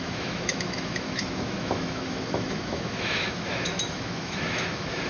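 A few scattered light metallic clicks and soft scraping from a hand tool turning screws in the hub of a Browning taper-fit pulley, the screws jacking the tapered hub loose so it works as a puller to free the pulley from the motor shaft.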